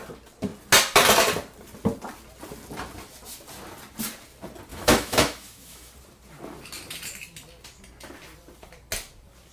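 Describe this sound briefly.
Cardboard trading-card boxes being handled on a table.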